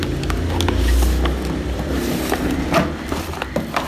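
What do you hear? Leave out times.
A plastic storage drawer is slid open and paint tubes are handled inside it, giving a row of sharp knocks and clicks over a low steady rumble.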